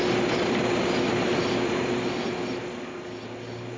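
Liquid nitrogen hissing as it sprays into a steel stand-mixer bowl of ice cream mix and boils off into fog. The hiss starts suddenly and fades away over about three seconds, over a steady low hum.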